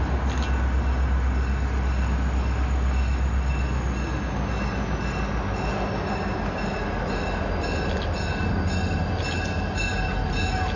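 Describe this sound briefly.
Diesel locomotive engine rumbling as the unit moves slowly along the track.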